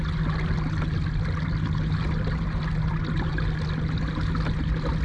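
Electric motor of an Old Town Sportsman Autopilot 120 fishing kayak running with a steady low hum, over water rushing and trickling along the hull as the kayak trolls.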